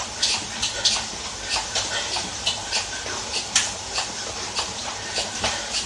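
Indoor spin bike ticking lightly with each turn of the pedals under fast pedalling, a few uneven clicks a second over a low steady hum.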